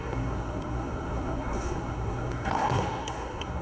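Two sharp clicks in quick succession, then a lighter one, as a multimeter's test leads are handled and connected at a car-audio subwoofer's speaker terminals, over a faint steady hum.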